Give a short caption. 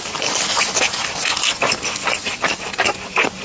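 Close-miked eating.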